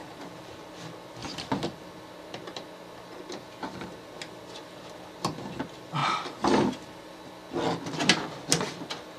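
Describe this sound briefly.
Irregular small clicks, taps and scrapes of a screwdriver and wire loops being worked onto the screw terminals of a garage door opener's terminal block, as safety-sensor wires are fastened.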